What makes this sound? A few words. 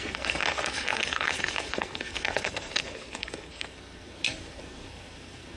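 crackling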